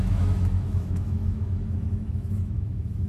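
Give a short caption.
A steady low hum, with a few light clicks and scrapes from a small cardboard box being picked up and its sleeve slid off.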